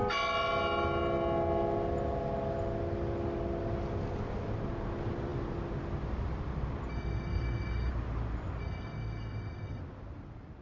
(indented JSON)
{
  "title": "Verviers Carillon - Carillon, Notre Dame des Recollets",
  "date": "2008-11-13 00:57:00",
  "description": "Carillon of Notre Dame des Recollets in Verviers. \"Dieu protège la libre Belgique, et son roi.\" Front channels from double MS recording with Behringer B2 Pro (fig-8) and two SD condenser cardiods, EMU 1616m.",
  "latitude": "50.59",
  "longitude": "5.86",
  "altitude": "169",
  "timezone": "Europe/Berlin"
}